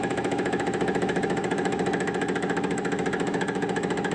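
Milling machine spindle turning an offset boring head whose single-point cutter takes an interrupted cut on a steel drill-rod cam blank, striking the work once per revolution. The strikes come in a rapid, even rhythm that starts abruptly, over the steady hum of the machine.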